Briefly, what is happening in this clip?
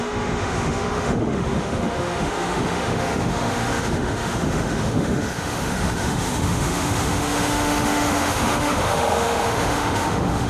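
Paramotor (powered paraglider) engine and caged propeller droning overhead in a steady, pitched hum.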